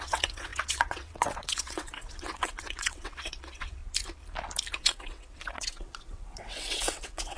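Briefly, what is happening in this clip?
Close-miked eating: wet chewing and crunching with many short smacking mouth clicks, and now and then a wooden spoon scraping through food in a metal pot. A steady low hum runs underneath.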